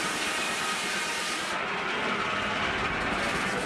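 Steam-powered circular sawmill running as the log carriage moves: a loud, steady hiss that loses its highest part about two seconds in, leaving the lower machinery noise.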